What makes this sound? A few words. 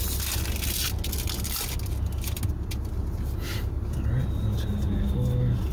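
card pack wrapper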